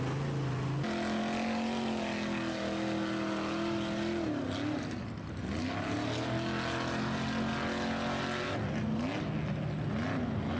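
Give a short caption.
Mud-bogging trucks' engines revving hard as they plough through a mud pit, the pitch swinging up and down over and over as the throttle is pumped.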